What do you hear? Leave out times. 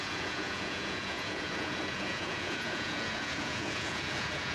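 BNSF freight train rolling past at trackside, its wheels clacking steadily over the rails.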